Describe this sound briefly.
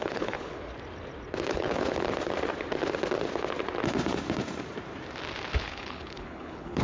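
Aerial fireworks show: a continuous dense crackle of many small pops.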